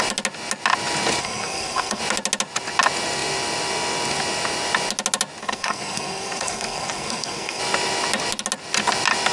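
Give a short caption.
Wooden mallet striking a chisel to chop a mortise in wood.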